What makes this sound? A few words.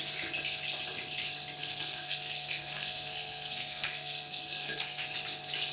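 hiss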